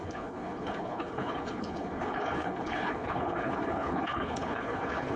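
Several marbles rolling down a wooden spiral ramp: a steady rolling rumble scattered with small clicks that grows louder as more marbles get going. One sharp click stands out about four seconds in.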